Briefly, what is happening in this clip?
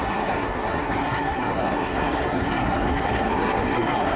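New York City subway train running on the track, a steady rumble of wheels and running gear that grows slowly louder.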